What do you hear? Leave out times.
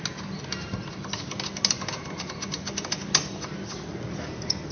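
Small irregular clicks and ticks of plastic wiring connectors and parts being handled by hand while a motorcycle's charging regulator is fitted, over a faint steady low hum.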